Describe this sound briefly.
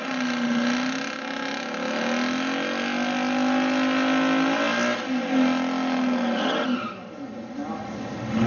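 Big-block V8 muscle-car engines at a drag strip: the 1970 Dodge Challenger's 440 Six Pack held at high revs through a burnout with tyre squeal.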